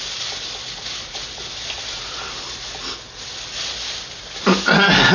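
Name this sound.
voice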